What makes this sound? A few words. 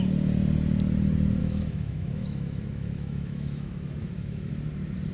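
vehicle engine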